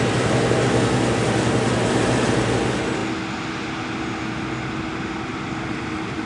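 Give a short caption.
Claas Lexion 560 combine harvester running under load while harvesting barley: a steady engine drone mixed with the whirr of the threshing machinery.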